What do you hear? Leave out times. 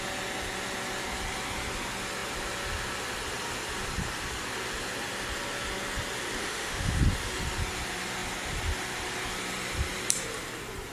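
Giant computer fan cooling an LED heatsink, running steadily with a low hum underneath.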